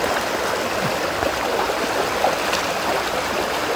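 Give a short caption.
Forest stream in spate after heavy downpours, rushing and churning over a low step in white water: a steady rush with occasional sharper splashes.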